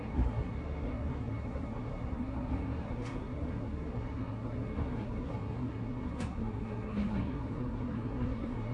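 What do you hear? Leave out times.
Diesel railcar running under power, heard inside the cab: a steady engine tone that climbs slowly in pitch several times as the train gathers speed, over the rumble of wheels on the rails, with a few sharp clicks.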